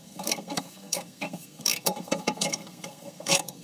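Socket ratchet clicking in short, irregular runs as the gas line fitting on an RV water heater is tightened.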